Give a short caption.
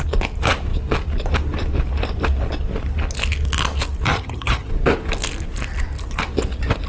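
Close-miked eating sounds of a person chewing a hand-fed mouthful of chicken curry, rice and fried gobi pakoda: wet chewing, lip smacks and crunching, in many short irregular clicks.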